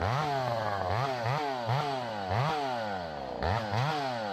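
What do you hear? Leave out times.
Two-stroke chainsaw limbing a felled balsam fir.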